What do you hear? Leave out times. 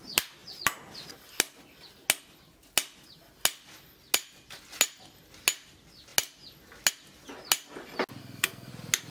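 Hand hammer striking red-hot steel from a car axle on a steel post anvil, forging a double-bit axe head.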